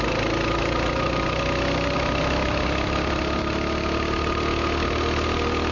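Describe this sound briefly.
Hot-rodded mini bike engine with an oversized 22 mm carburetor, running under throttle on a test pass after a jetting change.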